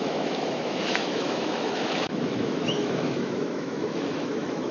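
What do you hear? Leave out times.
Steady low rushing background noise.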